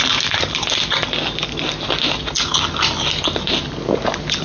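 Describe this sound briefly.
A person biting into and chewing a fresh rice-paper roll of lettuce, herbs and whole stir-fried tôm nhủi (tiny crustaceans). It gives a continuous run of small crunchy clicks as she chews.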